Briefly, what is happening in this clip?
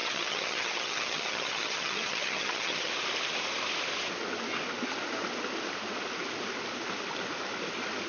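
Small cascade of water running over rocks, a steady rush and splash.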